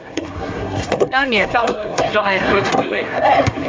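Wooden mallets pounding steamed sticky rice in a wooden trough for rice cakes: about eight sharp, irregularly spaced knocks, with voices of onlookers in the middle.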